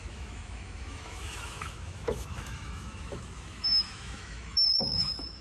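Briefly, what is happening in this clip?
A heavy wooden door opening.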